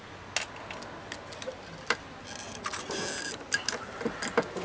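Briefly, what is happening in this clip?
Irregular sharp clicks and light knocks of tools and parts being handled.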